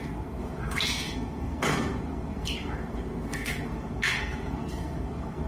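Eggs being cracked on a glass bowl and the empty shells set into a second glass bowl: about six sharp taps and clinks of shell on glass, the loudest a little over one and a half seconds in.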